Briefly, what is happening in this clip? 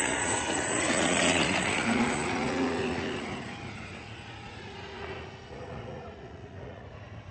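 Electric motor and propeller of a HobbyZone Carbon Cub S+ radio-controlled airplane running at high throttle.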